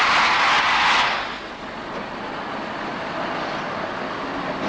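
Steam locomotive venting steam with a loud hiss that dies away about a second in, leaving the steady low rumble of the standing train.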